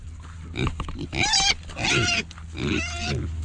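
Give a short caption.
Pigs squealing and grunting while squabbling over food.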